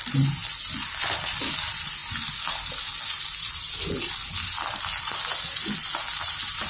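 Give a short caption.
Thick fish pieces shallow-frying in oil in a nonstick pan, giving a steady high sizzle. Scattered short clicks and scrapes come from a metal slotted spoon turning and pressing the fish against the pan.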